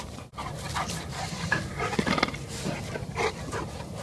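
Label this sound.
dog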